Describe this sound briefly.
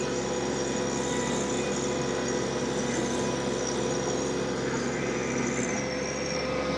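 TYM T264 compact tractor's diesel engine running steadily under heavy load, driving a PTO rotary tiller that churns through clay soil, with a steady high whine from the drive.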